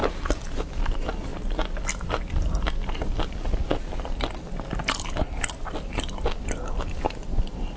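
Close-miked chewing and crunching of food in the mouth: an irregular run of sharp clicks, snaps and wet smacks.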